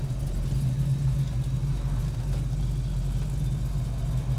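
1967 Chevrolet Chevelle SS's 502 big-block V8 running steadily at low, even revs while the car cruises, a deep, unchanging drone.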